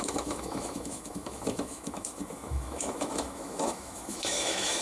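Small screwdriver driving a screw that fixes a switch into a plastic RC boat canopy: a run of light, irregular clicks, with a few sharper ticks as the part is handled.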